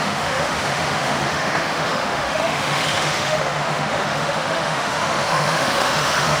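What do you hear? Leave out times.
Busy city street: steady road traffic noise from passing cars and double-decker buses, with passersby talking.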